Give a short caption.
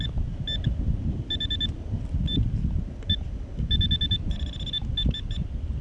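Metal detector beeping on a target in a dig hole: about fifteen short, irregular high-pitched beeps.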